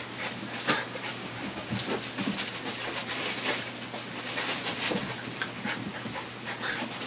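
Dogs play-fighting: faint scuffling and dog noises, louder for about a second around two seconds in.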